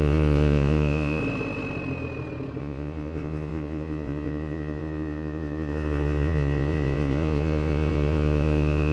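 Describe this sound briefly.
Motor scooter engine running under way.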